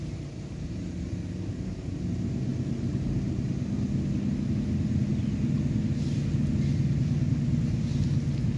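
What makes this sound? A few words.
engine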